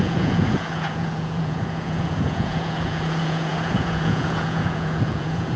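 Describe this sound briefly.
A farm machine's diesel engine running at a steady pitch.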